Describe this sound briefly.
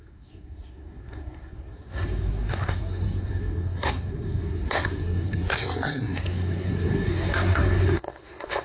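Hatchet splitting kindling: sharp woody knocks and cracks as the blade strikes and splits small pieces of firewood, in uneven groups of a few strokes with pauses between.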